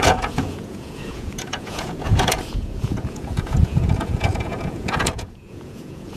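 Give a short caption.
Clear plastic body shell of an RC truck being handled and set onto the chassis.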